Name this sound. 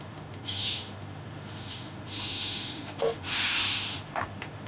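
plastic parts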